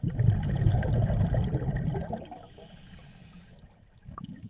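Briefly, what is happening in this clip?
Scuba regulator exhaust bubbles heard underwater.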